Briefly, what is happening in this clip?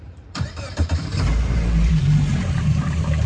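A brand-new 90 hp outboard motor started for the first time. The key-on beep cuts off.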